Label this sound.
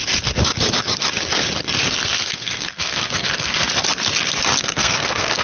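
banknote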